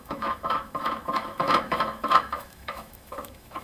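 Metal safety cap being screwed by hand onto its threaded stem on a hydrogen welding machine: a quick run of short scrapes and clicks from the threads, several with a faint metallic ring.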